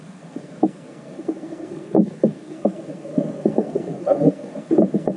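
Irregular knocks and clunks on an underwater camera rig, starting about half a second in, as the rope line swings against it.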